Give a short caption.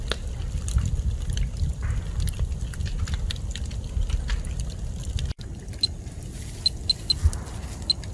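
Burning wood and debris crackling in the ruins of a brick house, with a low wind rumble on the microphone.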